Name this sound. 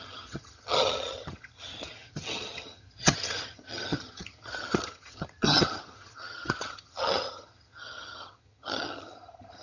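breathing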